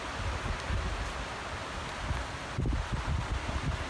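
Low, irregular rumble and thumps on a handheld camera's microphone over a steady hiss, with a stronger thump nearly three seconds in.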